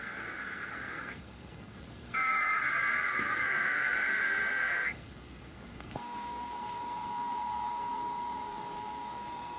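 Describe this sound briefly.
Emergency Alert System Required Monthly Test on an FM broadcast.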